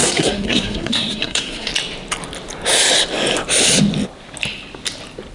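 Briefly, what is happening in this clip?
Close-up eating sounds: chewing and biting food.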